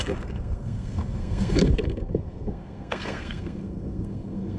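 A few knocks against a plastic kayak, the loudest about two seconds in, then a short splash as a hooked trout is lifted out of the water by the line, over a steady low hum.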